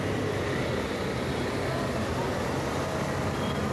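Steady low rumble of vehicles wading through a flooded street.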